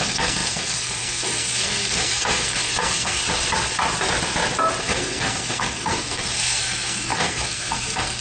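Chopped onion, tomato and green chilli sizzling in oil in a small saucepan on an electric coil burner, with a spoon scraping and knocking against the pan as the mixture is stirred. The sizzle is a steady hiss; the spoon knocks come irregularly, at times several a second.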